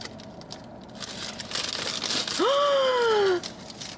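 Food wrapping crinkling and rustling as a takeout bagel is unwrapped. About two and a half seconds in, a person's voice gives one drawn-out exclamation that jumps up in pitch and then slides slowly down.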